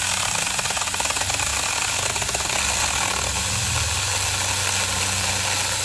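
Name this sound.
chainsaw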